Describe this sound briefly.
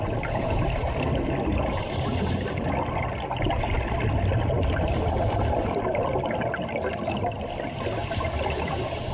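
Scuba divers breathing through regulators underwater.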